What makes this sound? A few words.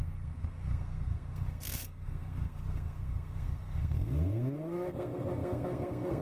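car engine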